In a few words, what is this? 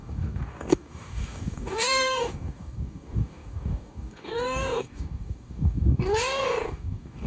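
cat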